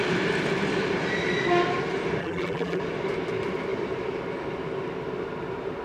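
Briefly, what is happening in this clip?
ED9M electric multiple unit running past on the rails.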